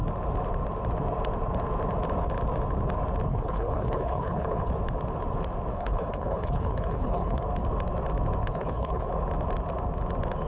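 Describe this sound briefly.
Steady wind rushing over a bike-mounted camera's microphone, with road-bike tyres humming on asphalt, as the bike rides along at speed.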